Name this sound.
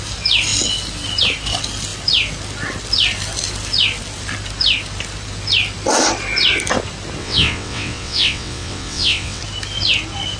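bird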